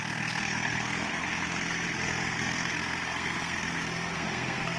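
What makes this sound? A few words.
tractor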